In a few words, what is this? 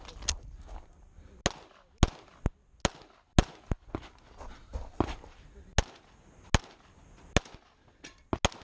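pistol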